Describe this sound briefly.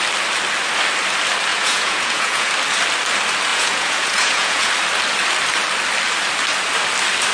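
Steady rain falling on a surface, with now and then a sharper single drop hitting close by.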